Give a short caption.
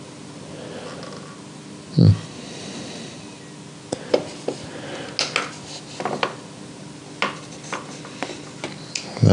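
Handling of a borescope inspection camera.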